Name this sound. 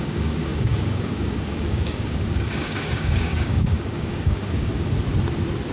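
robot motor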